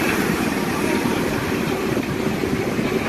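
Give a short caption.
Tata 1613 tipper truck's diesel engine running as the truck drives slowly along a rutted dirt road.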